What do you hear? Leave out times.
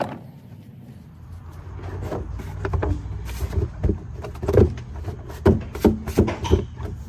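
Scattered small clicks and taps of a screwdriver and hose clamp as the intake hose is refitted in a car's engine bay.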